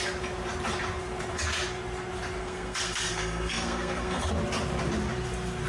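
A fork scraping and clicking against a bowl, half a dozen short strokes spread out as a man eats, over a faint steady hum.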